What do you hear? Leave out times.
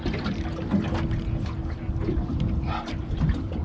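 Water sloshing and trickling around a small boat.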